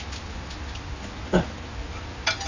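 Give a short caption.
Eating sounds at a table: scattered sharp clicks of spoons against ceramic bowls and plates, with chewing and lip-smacking mouth noises.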